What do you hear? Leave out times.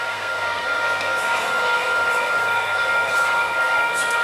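Metra commuter train led by an F40PH diesel locomotive.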